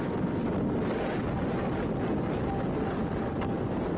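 Strong wind from a nearby tornado rushing and buffeting the microphone of a car, a steady deep rumble with a faint high tone that comes and goes.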